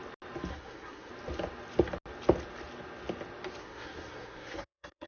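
Chicken and chorizo sizzling in a metal skillet while a spatula stirs them, with a few scrapes and knocks of the spatula against the pan, the loudest about two and two and a half seconds in. The sound cuts out in several short gaps near the end.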